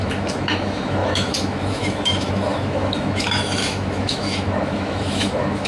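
Metal spoons clinking and scraping on ceramic plates and a plastic serving dish during a meal: a scatter of light, irregular clinks, one sharper one about three and a half seconds in, over a low steady hum.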